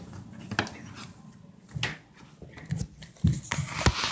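A series of irregular thumps and knocks, the loudest near the end, with a rustling hiss just before it.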